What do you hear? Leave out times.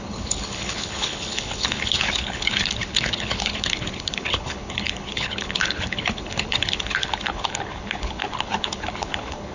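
Wire whisk beating egg with sugar in a glass bowl: quick, uneven wet clicks and taps of the wires against the glass.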